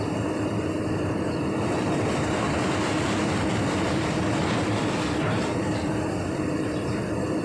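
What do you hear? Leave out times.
Steady drone of heavy machinery running at a crushing plant, with a constant low hum.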